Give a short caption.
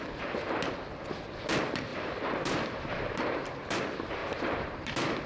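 Jorge Exclusive Collection 50-shot firework cake (JW80) firing.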